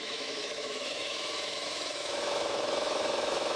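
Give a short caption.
Bench belt sander motor spinning up and running, getting louder as a small plywood ring is pressed against the belt.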